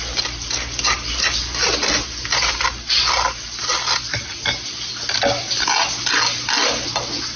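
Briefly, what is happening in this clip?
Table knife spreading mayonnaise across toasted bread: a quiet run of short scrapes.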